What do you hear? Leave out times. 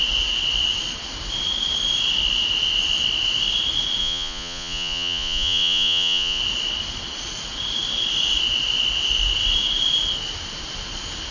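Insects, cricket-like, trilling continuously.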